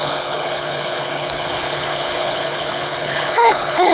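A steady motor hum with a faint whine above it, unchanging throughout; a person's voice cuts in briefly near the end.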